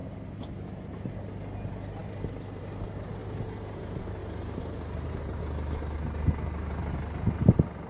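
A motor vehicle passing on the street: a low engine and road rumble swells over a few seconds and drops away near the end. Just before it fades there are a few sharp knocks, the loudest sounds in the clip.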